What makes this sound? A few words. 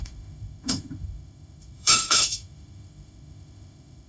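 metal clinks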